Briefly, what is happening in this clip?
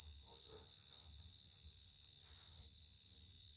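A field cricket calling close by.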